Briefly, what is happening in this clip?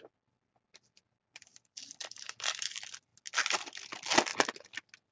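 A 2013-14 Panini Contenders hockey card pack wrapper being torn open and crinkled by hand, in two loud crackling rips a moment apart, with a few light rustles before and after.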